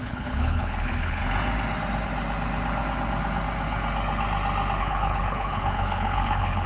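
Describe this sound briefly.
Vehicle engine running steadily with a deep rumble.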